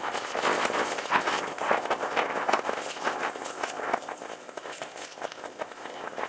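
Mountain bike rattling at speed over a rough dirt trail: tyres running on dirt under a dense, irregular run of clicks and knocks from the bike.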